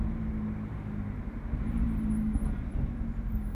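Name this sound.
car engine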